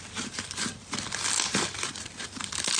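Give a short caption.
Hands kneading, squeezing and pressing slime, giving a run of irregular sticky crackles, tearing sounds and small air pops.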